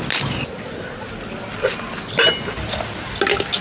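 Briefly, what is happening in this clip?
Metal cookware clinking and knocking as pots and bowls are handled.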